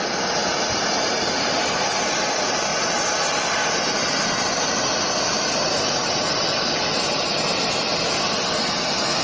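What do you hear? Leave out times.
Oxy-fuel torch burning with a steady hiss as it heats a steel locomotive tire ring, expanding it for a shrink fit onto its driver center.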